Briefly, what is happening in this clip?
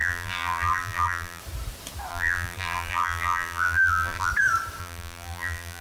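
Birds chirping and calling continuously.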